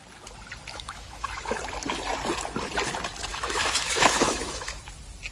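Water splashing and sloshing as a cocker spaniel wades through a shallow stream, the splashing growing busier and louder about one and a half seconds in.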